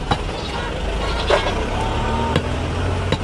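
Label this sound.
goat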